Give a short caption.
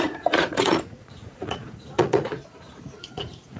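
A series of sharp clicks and knocks from tools being handled on a workbench while a TV circuit board is desoldered.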